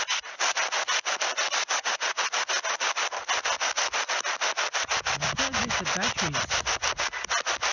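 Spirit box scanning through radio stations: a rapid, even chop of static, about eight bursts a second, with brief snatches of a voice coming through about four and a half seconds in.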